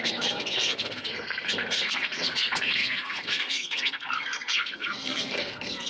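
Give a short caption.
A flock of budgerigars chattering and chirping continuously in a dense, overlapping stream of high warbling calls.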